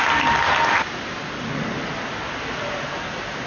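Spectators applauding a dive, cutting off abruptly about a second in, followed by the steady hiss of an indoor pool hall's background noise.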